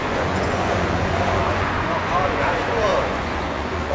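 Street ambience: a steady low traffic hum, with people talking in the background now and then.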